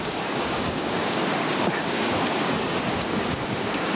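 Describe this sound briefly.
Ocean surf breaking and washing up the beach, mixed with wind buffeting the microphone.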